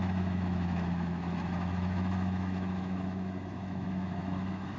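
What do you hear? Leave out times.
Kubota DC70 Plus rice combine harvester running while it cuts and threshes standing rice: a steady diesel engine drone over the whir of the threshing machinery, its low hum rising and falling slightly.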